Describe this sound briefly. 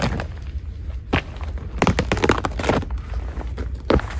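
Rotten birch wood and bark crunching and cracking as a fallen birch log is broken open and its bark pried loose with a stick. The sounds come as irregular crackles and snaps.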